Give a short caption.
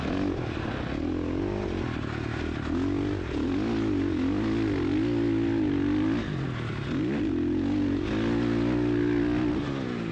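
KTM 450 SX-F four-stroke single-cylinder motocross engine under hard riding, its pitch rising and dropping again and again as the throttle is opened and shut through corners, jumps and gear changes.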